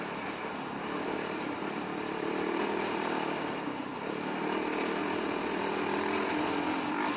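A Yamaha WR450F's single-cylinder four-stroke engine running under a rider on a trail, its revs rising and easing. Near the end there is a short loud burst.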